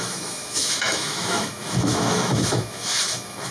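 Heavy plywood box holding a squirrel-cage blower being pushed and turned on a wooden workbench: several short knocks and scrapes of wood on wood.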